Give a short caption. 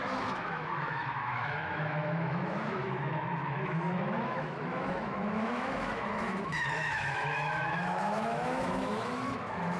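Two Subaru drift cars sliding in tandem, their engines revving up and down with tyre squeal throughout.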